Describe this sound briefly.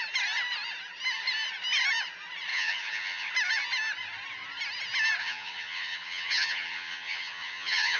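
A large flock of laughing gulls calling at close range, many overlapping calls in a dense, unbroken chorus.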